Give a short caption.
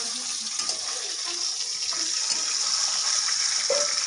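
Fish pieces frying in hot oil in a metal wok, a steady high sizzle, with a metal spatula scraping and knocking against the pan as the fish is turned and lifted out.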